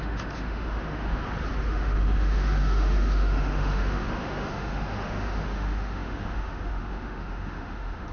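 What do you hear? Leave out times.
A road vehicle driving past on the street.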